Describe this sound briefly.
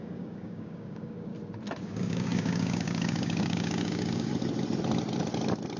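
Harley-Davidson Nightster's 1200 cc V-twin running under way through Vance & Hines Big Radius exhaust pipes, heard from a car alongside.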